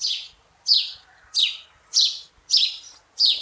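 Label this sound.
bird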